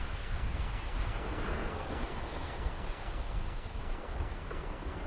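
Small waves lapping and washing up on a sandy shore, with wind blowing across the microphone and a steady low rumble under it.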